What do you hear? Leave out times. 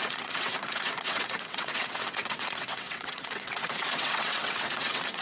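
Hail and heavy rain pelting down: a dense, steady hiss full of small quick clicks of stones and drops striking.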